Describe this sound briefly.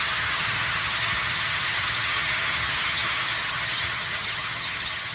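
Bread pieces in besan batter sizzling steadily as they fry in hot oil.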